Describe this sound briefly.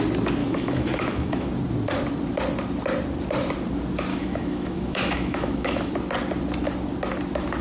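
Homemade glue-and-detergent slime being squeezed and pulled by hand in a plastic bowl.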